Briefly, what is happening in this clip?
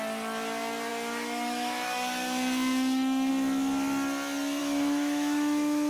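Toyota Echo's Prius-sourced 1NZ 1.5-litre four-cylinder engine making a full-throttle pull on a rolling-road dyno.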